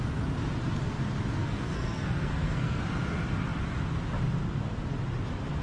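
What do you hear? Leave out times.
Road traffic noise: a steady hum of passing vehicle engines.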